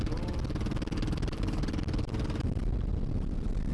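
Engine of a motorized outrigger boat (bangka) running steadily under way, loud and close, a constant low mechanical drone.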